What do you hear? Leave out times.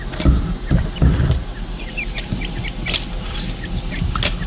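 Tuxedo quail chicks giving short peeps and chirps as they move about the brooder.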